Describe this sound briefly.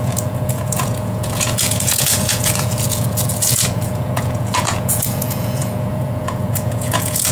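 Cellophane wrapper on a cassette tape case being torn and crinkled off, with irregular crackles and clicks of the plastic case being handled and opened.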